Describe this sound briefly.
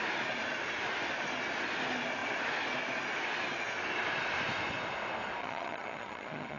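Pesa Gama 111Ed electric locomotive and its passenger coaches passing close at speed.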